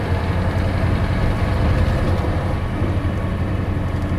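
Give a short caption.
Onboard sound of a 1996 Isuzu Cubic KC-LV280N city bus with manual transmission under way.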